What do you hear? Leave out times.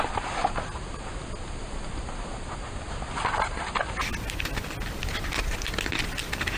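Hands handling and opening a cardboard toy box: light taps, scrapes and crackly rustling of the cardboard.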